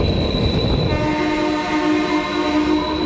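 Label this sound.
train horn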